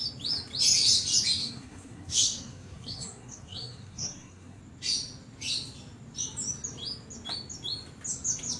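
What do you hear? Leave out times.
Caged kemade songbird chirping: quick, high, sharp notes and short twittering runs, in clusters with brief pauses between.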